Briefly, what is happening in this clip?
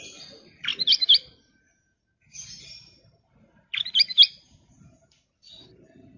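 Ruby-throated bulbul (kutilang emas) singing.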